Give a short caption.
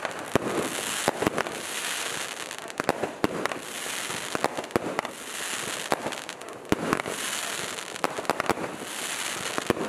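Kimbolton 'Knees Up' 63-shot firework cake firing shot after shot, a rapid string of sharp reports.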